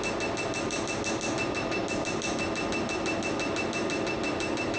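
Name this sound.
tattoo-removal laser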